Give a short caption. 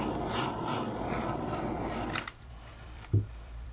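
Handheld torch flame burning steadily as it is passed over wet poured acrylic paint to bring out air bubbles.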